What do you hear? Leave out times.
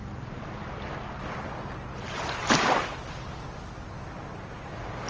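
Ocean surf.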